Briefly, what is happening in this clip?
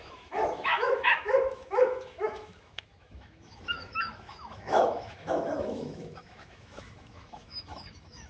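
Rottweilers barking and whimpering during a mating mount.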